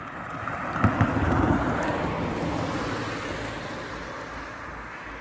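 A road vehicle passing close by: its noise builds to a peak a second or so in, with two quick thumps, then slowly fades away.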